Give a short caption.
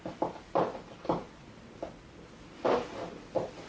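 High-heeled platform stiletto pumps knocking on a laminate floor in irregular steps as the wearer turns and shifts her stance.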